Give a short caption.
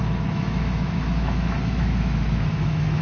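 Heavy pickup truck's engine running steadily while towing a loaded gooseneck trailer.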